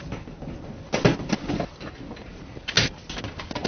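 Screws being handled and set into the holes of a steel breaker-panel cover: a handful of short metallic clicks and taps, the sharpest about three seconds in.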